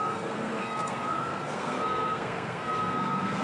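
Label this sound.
car engine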